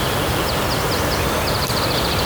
Skinny dip, Loch Awe, Scotland